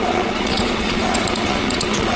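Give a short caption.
Irregular small clicks and ticks of a precision screwdriver and tiny metal screws being handled and turned into a 3D-printed plastic plate, over a steady hum.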